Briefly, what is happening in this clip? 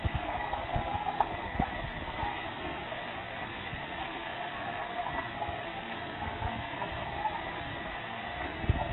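Stream water heard underwater.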